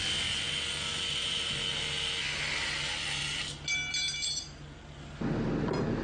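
Angle grinder running and cutting steel flat bar, a steady high-pitched whine and hiss for nearly four seconds, ending in a brief rattle of ringing metal clinks. About a second and a half later, two sharp metal knocks.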